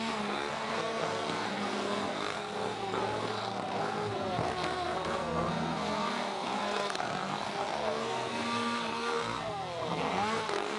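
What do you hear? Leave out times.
Several small engines revving up and down at once, their pitches rising and falling and crossing over one another without a break.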